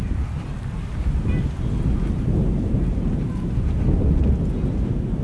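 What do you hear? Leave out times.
Wind buffeting the microphone outdoors.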